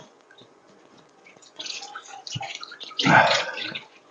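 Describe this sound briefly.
Dishes being washed by hand in a kitchen sink.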